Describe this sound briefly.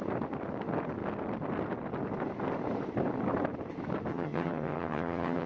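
Wind rushing over the microphone held out of the window of a moving passenger train, over the train's steady running noise.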